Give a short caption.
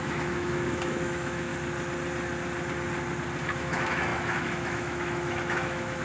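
Hydraulic static pile driver's power unit running steadily with a constant hydraulic whine.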